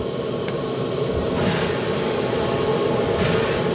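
Steady hiss of steam from the 1865 A10 class steam locomotive No. 6 standing in steam, with two brief swells.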